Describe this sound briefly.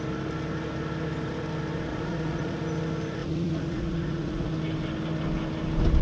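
A vehicle engine running steadily with a constant hum and an even low pulse.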